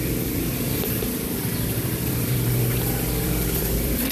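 Steady low mechanical hum, engine- or motor-like, holding an even pitch.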